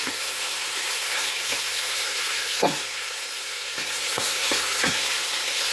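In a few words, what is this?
frying pan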